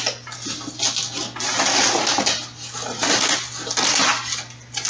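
Soft vinyl-and-fabric side-by-side enclosure being pulled and shifted by hand, giving irregular rustling and scraping rasps, the sharpest one near the end.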